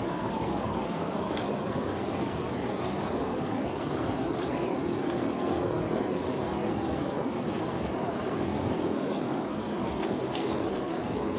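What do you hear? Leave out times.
Chorus of night insects trilling continuously, a fast high pulsing.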